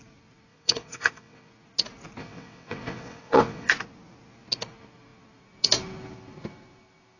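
Scattered single clicks from computer input, about eight of them irregularly spaced, with quiet between; the loudest come a little before three and a half seconds in and at about five and a half seconds in.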